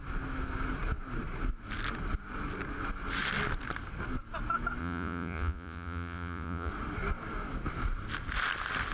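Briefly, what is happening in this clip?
Jet ski engine running, its pitch rising and falling several times as the throttle is worked, over a steady rushing noise with occasional sharp knocks.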